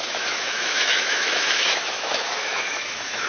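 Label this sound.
water spray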